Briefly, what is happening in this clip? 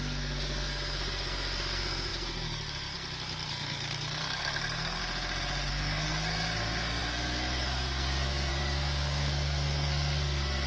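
Yacht's inboard marine diesel engine started.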